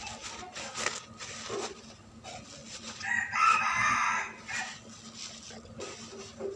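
An animal call, about a second long, roughly halfway through, amid faint rustling and clicks.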